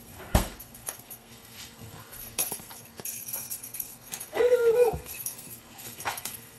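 Baby and kitten at play on a hardwood floor: a few sharp knocks and taps on the boards, and about five seconds in a short high-pitched whining cry that rises and then falls.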